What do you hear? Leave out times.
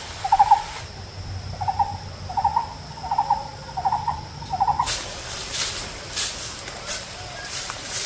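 An animal calling.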